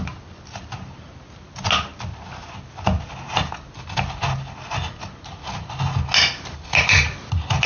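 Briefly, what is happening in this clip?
Kitchen knife chopping a crumbly bubble bar on a marble-and-wood cutting board: sharp separate chops of the blade through the bar onto the board.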